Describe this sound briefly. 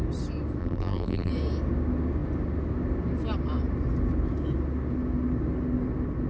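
Car driving on an asphalt road, heard from inside the cabin: a steady low rumble of engine and tyre noise with a faint steady hum, and scattered short clicks.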